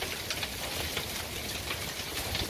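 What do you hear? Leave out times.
Small hail mixed with rain falling steadily on a covered porch and its deck: a dense, even patter of many tiny ticks.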